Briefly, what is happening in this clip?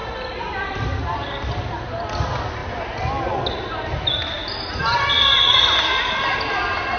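Players and spectators calling and shouting in an echoing gymnasium.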